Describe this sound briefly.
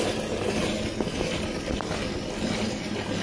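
Cow being milked by hand: repeated streams of milk squirting from the teats into a steel bucket of frothy milk, over a steady low hum.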